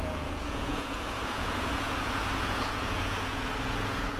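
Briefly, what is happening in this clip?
Motorcycle riding on a rain-soaked road as heard from a helmet camera: engine running with its pitch rising and falling, under steady wind and wet-tyre hiss.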